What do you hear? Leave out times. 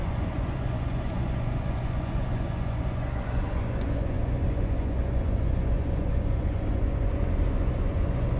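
Heavy truck's diesel engine running steadily as it climbs a hill slowly, a deep continuous rumble heard from inside the cab.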